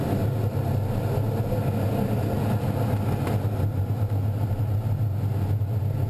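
Steady rushing airflow noise inside the cockpit of an ASW-19B glider flying at about 190 km/h with the air brakes closed, heard as a loud, even low rumble.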